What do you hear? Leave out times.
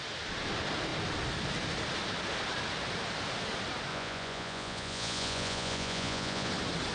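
Large artificial waves breaking and churning in a concrete wave-test flume.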